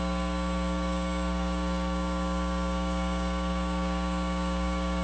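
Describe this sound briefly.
Steady electrical mains hum with a stack of overtones, unchanging in pitch and level.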